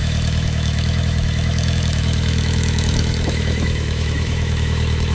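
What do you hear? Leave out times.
Motorcycle engines idling with a steady low drone.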